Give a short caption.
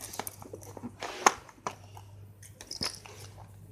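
Plastic pencil boxes being handled and opened: scattered clicks and knocks of plastic.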